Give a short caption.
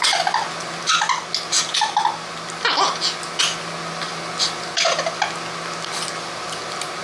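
Wordless grunts and throat noises from two people eating spoonfuls of peanut butter with their mouths held open by cheek retractors.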